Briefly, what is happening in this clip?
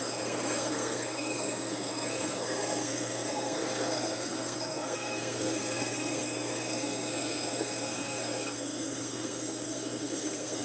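Laser cutter running: a steady fan hiss and low hum.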